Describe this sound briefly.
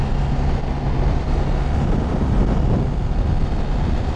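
BMW motorcycle engine running steadily as a low hum while cruising, under a constant rush of wind noise on the helmet-mounted microphone.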